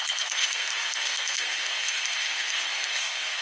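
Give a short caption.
Chopsticks clicking and scraping against a metal mess tin as food is shovelled from it to the mouth.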